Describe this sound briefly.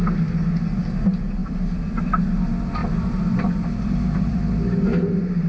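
BMW E30's M50 B28 straight-six engine idling steadily, heard from inside the stripped, roll-caged cabin, with a few light clicks over it.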